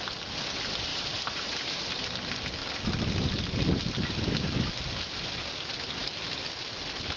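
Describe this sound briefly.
Heavy monsoon rain falling steadily, a dense even hiss.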